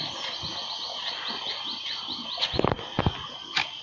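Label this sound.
banana bunch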